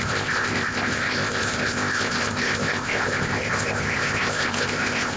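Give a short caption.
A large flock of domestic ducks quacking continuously, many calls overlapping into one dense chorus.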